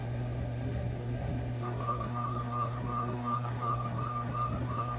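Steady low hum, with a short high chirp repeating about three times a second from about two seconds in.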